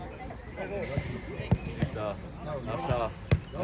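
A football kicked twice on an artificial turf pitch: two sharp thuds about two seconds apart, the second slightly before the end, with players' distant shouts between.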